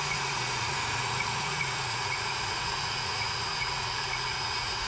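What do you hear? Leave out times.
Small electric motors and gears of a Huina remote-control excavator whining as it drives its tracks and works its arm, the tone changing as different motors start and stop.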